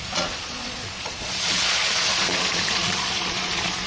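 A single knock, then about a second and a half in a loud sizzle as cooked chana dal is poured into hot spiced oil and masala in a kadhai, swelling and slowly dying away.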